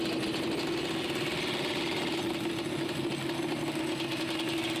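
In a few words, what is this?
ATV engine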